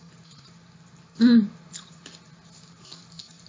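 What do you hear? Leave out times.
Chewing a crunchy homemade corn tortilla nacho chip, with soft, irregular crunches scattered through.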